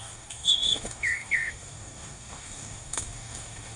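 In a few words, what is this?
birds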